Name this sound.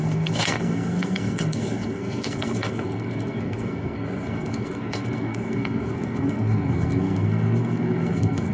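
metal parts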